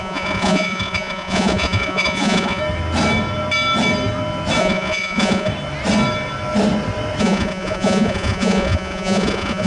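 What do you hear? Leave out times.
Narrow-gauge steam locomotive.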